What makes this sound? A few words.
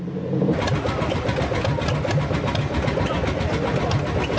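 car engine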